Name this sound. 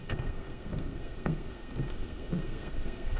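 footsteps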